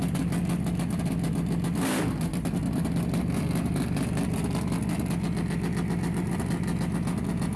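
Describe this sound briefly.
Drag racing motorcycle's engine running very loud at a steady, high idle, with two brief sharp pops along the way.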